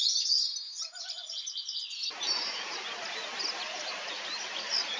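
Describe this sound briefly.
Several songbirds singing and calling, with quick trills and short repeated chirps.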